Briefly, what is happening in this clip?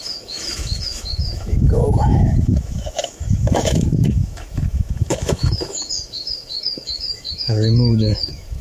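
Birds chirping, with short high calls and two rapid runs of even, repeated chirps.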